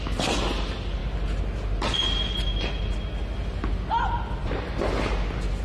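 Tennis ball being struck and bouncing on an indoor hard court during a point: a few faint, sharp knocks about a second apart, with a short high squeak in between.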